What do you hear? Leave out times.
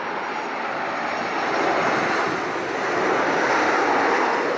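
Boeing 737-800's CFM56 jet engines on final approach, a rushing jet roar that grows steadily louder as the airliner passes low and close overhead.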